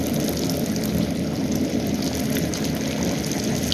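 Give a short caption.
Maandazi dough frying in hot oil: a steady sizzle and bubbling, with a few brief crackles.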